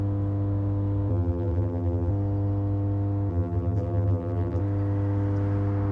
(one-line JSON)
{"title": "Sint-Jans-Molenbeek, Belgium - Beside the electricity substation", "date": "2016-01-29 15:24:00", "description": "Neighborhood hum with traffic and a few dead leaves blowing in the wind. An almost unnoticed sound.", "latitude": "50.85", "longitude": "4.32", "altitude": "34", "timezone": "Europe/Brussels"}